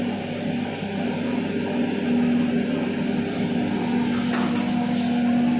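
Steady machine hum with a low tone, and one brief click about four seconds in.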